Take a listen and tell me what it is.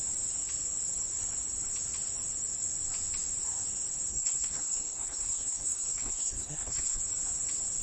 Forest Evening #1
Stereo field recording taken at 6:15PM deep in the woods of rural North Carolina on the eastern seaboard of the United States. Largely free of human sounds.